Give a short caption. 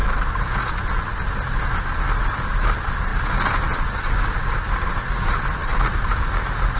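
A car driving slowly on a gravel road, heard from inside the cabin: a steady rumble of tyres on gravel mixed with engine noise.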